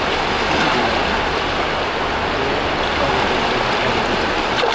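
Fast river current rushing steadily. Near the end, a sudden loud splash in the water.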